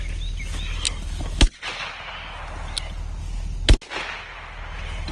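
Two sharp, loud handgun shots about two seconds apart, fired at an armadillo on the ground. A fainter click comes shortly before each shot.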